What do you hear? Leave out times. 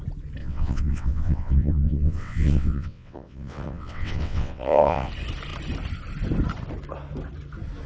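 Water sloshing and gurgling against a small boat's hull, over a steady low rumble and faint hum.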